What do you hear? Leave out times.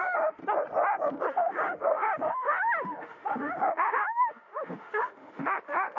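A team of harnessed sled huskies barking and yelping excitedly together.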